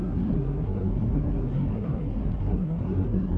Vila Franca de Xira, Portugal - tube resonance
recorded with the microphone inside a ventilation tube while the train passes by. Recorder: M-Audio Microtrack + Canford Audio stereo preamp + hypercardioid AKG blue line mic.
8 April